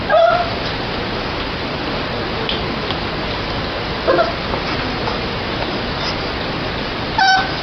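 English bulldog puppy whimpering: four short high whines, the loudest about half a second in and two close together near the end, the last one falling in pitch.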